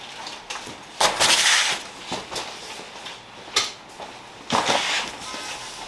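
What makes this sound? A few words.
water pouring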